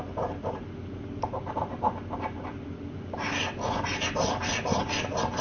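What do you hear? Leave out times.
A coin scratching the silver latex off a paper scratchcard in quick back-and-forth strokes. It starts with a few short bursts of strokes.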